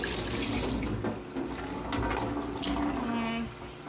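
Kitchen tap running into a stainless steel sink while hands are rinsed under the stream. The rush of water drops away about a second in, leaving a few splashes and knocks.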